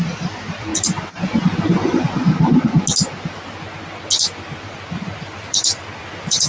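Computer mouse clicking, about five sharp clicks a second or so apart, as slides are opened for screen sharing. Low muffled noise on the microphone in the first half is the loudest part.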